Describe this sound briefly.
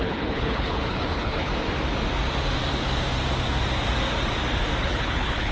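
Airbus A320neo jet engines on final approach and landing: a steady, even rush of engine noise.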